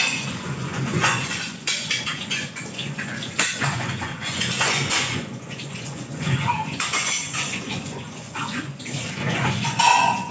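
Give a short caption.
Tap water running into a kitchen sink while stainless-steel utensils are scrubbed and rinsed, with metal bowls and pots clattering against each other.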